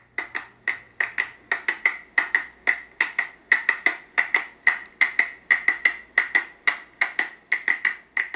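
A steady, fast run of light clicks, like a wood block or a ticking clock, about five a second, each with a short high ring.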